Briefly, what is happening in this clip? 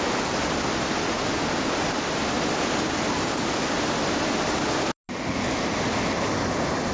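Hurricane-force wind and driving rain making a loud, steady rushing noise.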